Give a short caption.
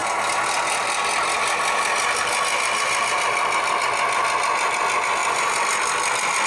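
Class 141 diesel engine sound from a LokSound V5 DCC sound decoder, played through the small speakers of a running model locomotive.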